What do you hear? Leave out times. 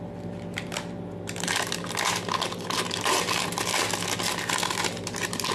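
Foil wrapper of a trading card pack crinkling as it is torn open by hand. A few light clicks of handling come first.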